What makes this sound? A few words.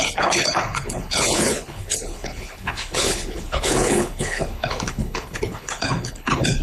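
eating noodles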